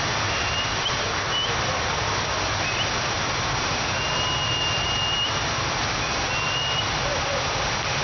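Outdoor forest ambience: a steady low rumble and hiss with a few short, thin, high bird chirps, one held as a longer whistle about four and a half seconds in.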